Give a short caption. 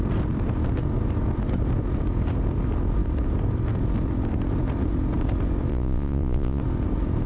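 KTM 450 EXC Six Days' single-cylinder four-stroke engine running under way at a steady pitch, with low wind rumble on the microphone.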